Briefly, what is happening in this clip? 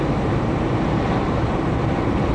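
Steady road noise inside a moving car's cabin: engine and tyres on asphalt, with a few faint ticks.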